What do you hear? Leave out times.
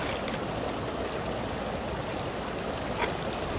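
Steady rush of flowing stream water, with scattered sharp clicks from shells being handled and opened.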